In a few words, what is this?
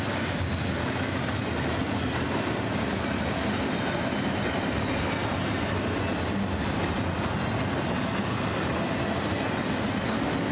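freight train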